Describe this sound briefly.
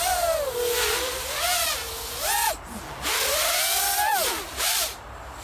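Eachine Tyro99 FPV racing quadcopter in flight: its brushless motors and propellers whine, the pitch sliding up and down with every throttle change. Rushing propeller noise swells several times on the harder punches and close passes.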